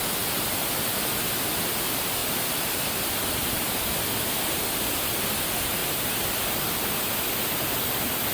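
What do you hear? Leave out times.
Steady, loud rush of a tall waterfall pouring down a rock face into a pool, heavy in hiss.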